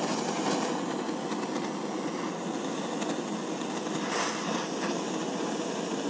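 Handheld gas torch lit with a sharp click just after the start, then burning steadily with an even rushing hiss as it heats the steel sleeve of a shaft for a hot press fit.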